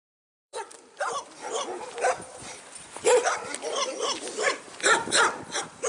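Dogs in outdoor kennel runs barking, many short overlapping barks in quick succession. The barking cuts in about half a second in, after a moment of dead silence.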